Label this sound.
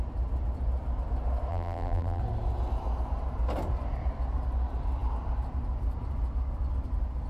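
truck engine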